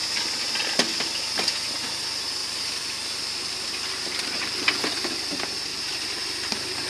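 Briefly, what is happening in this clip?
Tyres of a Suzuki Samurai crawling slowly over loose rock, with stones and gravel cracking and popping under them in scattered sharp clicks, over a steady high hiss.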